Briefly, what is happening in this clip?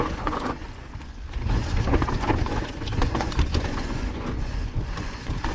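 Evil Wreckoning full-suspension mountain bike riding fast down a dirt and gravel trail: tyres rolling over loose ground, with wind rumbling on the helmet camera's microphone and frequent knocks and rattles from the bike over bumps.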